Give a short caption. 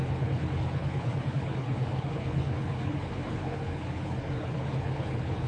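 Cummins ISL9 diesel engine of a 2011 NABI 416.15 transit bus, heard from on board.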